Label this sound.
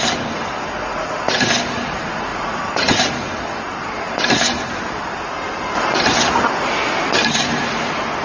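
wire stripper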